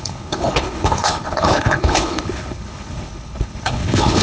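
Bench handling noise: several light clicks and rubbing as a stripped solid copper jumper wire is picked up with tweezers and held against a circuit board, the sharpest click about a second in.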